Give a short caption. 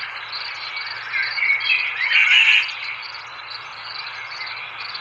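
Many birds chirping and trilling in quick overlapping calls over a faint steady hiss of rural outdoor ambience.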